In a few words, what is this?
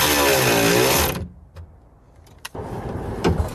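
power ratchet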